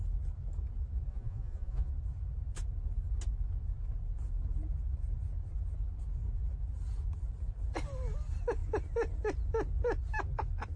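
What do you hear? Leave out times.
A steady low rumble.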